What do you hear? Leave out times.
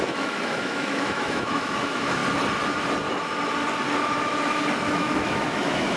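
Steady rushing run of a heritage passenger train heard from an open carriage window, wheels on rail under wind.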